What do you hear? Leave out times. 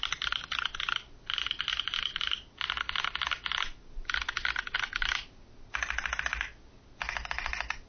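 Mechanical keyboard typing on factory-lubed TTC Neptune switches, low in volume.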